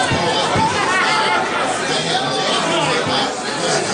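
Several voices talking over one another, an unintelligible chatter with no single clear speaker.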